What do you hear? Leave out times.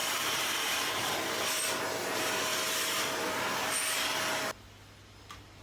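Vacuum cleaner with hose and metal wand running steadily, a constant whine over its rushing air.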